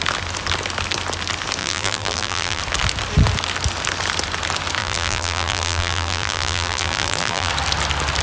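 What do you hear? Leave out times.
Light rain falling, with drops ticking on plastic sheeting and wet card.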